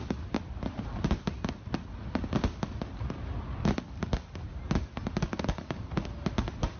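Aerial fireworks display: rapid, irregular bangs of shells bursting in the sky, several a second, growing fewer near the end.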